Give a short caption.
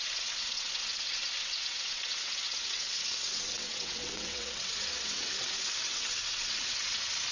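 Flour-dredged haddock fillets shallow-frying in butter in a cast-iron skillet: a steady, even sizzle.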